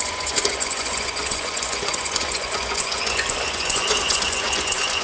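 KitchenAid Heavy Duty stand mixer running, its paddle beating a stiff cream cheese dip in a stainless steel bowl. Steady motor and gear whine with a fast clattering rattle.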